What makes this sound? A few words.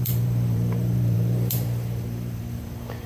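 revolver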